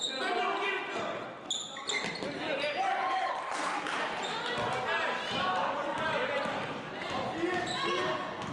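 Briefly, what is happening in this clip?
Gymnasium basketball game sound: spectators' voices and shouts over a basketball dribbling on the hardwood floor.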